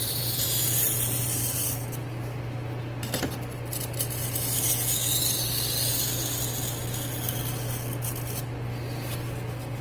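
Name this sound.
knife sharpening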